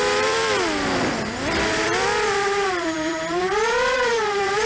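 ImmersionRC Vortex 250 Pro racing quadcopter's brushless motors and propellers whining, heard from on board. The pitch drops sharply about one and a half seconds in as the throttle comes off, climbs back, dips again around three seconds in, and rises near the end.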